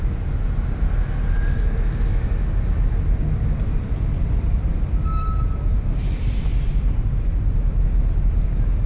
Taipei EXPO Park, Zhongshan District - Walking through the Park
Walking through the Park, Helicopter flight traveling through, Traffic Sound, Binaural recordings, Zoom H4n + Soundman OKM II
Taipei City, Taiwan, 20 January 2014